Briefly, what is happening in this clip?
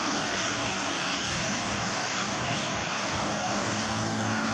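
Steady roar of freeway traffic, tyres on wet pavement.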